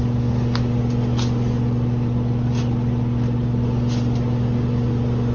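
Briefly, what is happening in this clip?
A steady low electrical hum, with scattered light taps and rustles as pastry-wrapped sausages are picked off parchment paper and set onto a paper plate.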